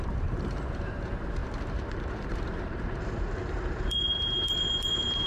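Bicycle bell rung, three bright dings about three and a half seconds in, each ring carrying on into the next, over the low rumble of tyres and wind while riding.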